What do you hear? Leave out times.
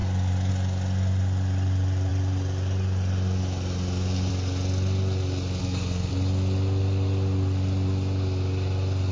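Toro Recycler 22-inch self-propelled lawn mower's 150cc single-cylinder engine running steadily.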